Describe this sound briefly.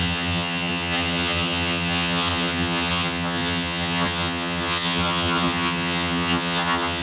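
Scattered rustles and light clicks of monkeys moving in dry leaf litter.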